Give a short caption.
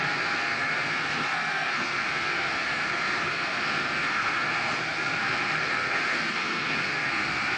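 Kymco Agility City 125 cc scooter riding at about 60 km/h.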